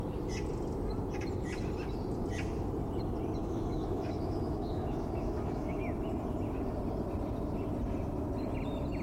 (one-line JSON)
{"title": "London, UK - Filter bed birds", "date": "2022-01-13 08:15:00", "description": "Dog walk through the filter beds capturing the sounds birdsong and occasional industry", "latitude": "51.56", "longitude": "-0.04", "altitude": "7", "timezone": "Europe/London"}